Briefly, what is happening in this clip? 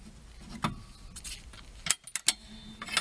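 Sharp metallic clicks and clanks from a car-towing speed dolly's steel frame and lever being worked by hand.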